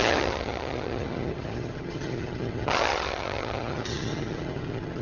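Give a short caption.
Handgun shots echoing off the concrete of an indoor range.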